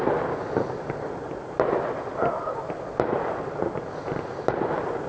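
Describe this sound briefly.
Fireworks display: aerial shells bursting with many sharp bangs and crackles.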